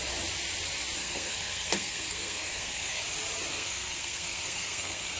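Shredded purple cabbage and coconut sizzling in a frying pan, a steady hiss, with two light taps about half a second and one and a half seconds in.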